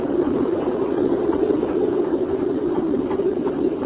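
Steady engine and road noise inside the cabin of a moving car, picked up by a mobile phone's microphone.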